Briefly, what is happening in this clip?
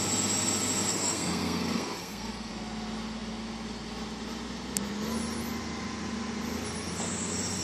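A large snow plow's engine running steadily as it works the street, with a few louder noisy flare-ups.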